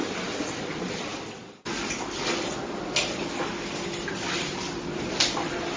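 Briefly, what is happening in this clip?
Floodwater being bailed by hand.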